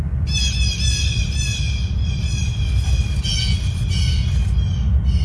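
High, thin bird calls, a run of pitched notes that starts about half a second in and stops around four and a half seconds in, over a steady low rumble.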